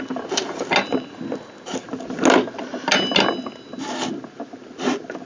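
Metal tools clinking and knocking on a moped variator clamped in a variator vise, as a breaker bar and socket tighten its nut. There are a handful of irregular sharp clicks, some with a brief metallic ring, and the loudest comes a little before the middle.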